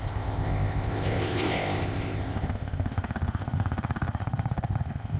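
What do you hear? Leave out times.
Motorcycle engine under way off-road.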